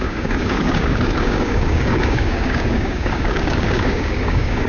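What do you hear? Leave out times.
Mountain bike descending a dry dirt singletrack at speed: wind buffeting the camera microphone, mixed with tyres rolling and skittering over dirt and loose stones. It is a steady, dense rush throughout.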